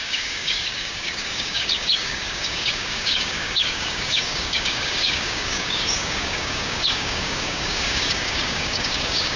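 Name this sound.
bird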